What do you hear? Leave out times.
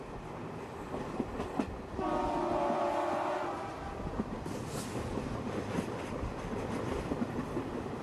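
MLW-built diesel locomotive CP 1557 running under power, heard loud from the coach behind, with wheels clicking over the rail joints.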